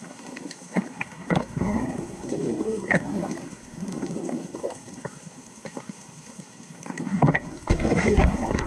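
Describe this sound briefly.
Muffled underwater sound picked up through a camera's waterproof housing: spells of low, pulsing water movement with scattered sharp clicks and knocks.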